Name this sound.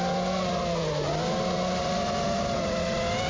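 drone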